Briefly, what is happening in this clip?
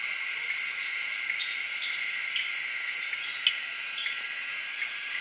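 Night chorus of insects in the Zairean (Congo) rainforest: several steady, high trills overlap, one of them pulsing rapidly, with short chirps scattered through.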